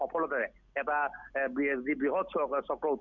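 Speech only: a man reporting over a telephone line, his voice thin with the top cut off, talking almost without pause.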